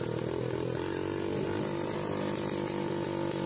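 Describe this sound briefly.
Small dirt bike engine running at a steady speed while riding, with wind rushing over the microphone. The pitch holds nearly level throughout.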